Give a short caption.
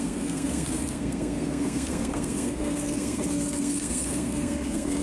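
Hyundai hydraulic excavator's diesel engine running steadily under working load, a constant hum, with a high hiss that swells and fades as the hydraulics move the boom and bucket.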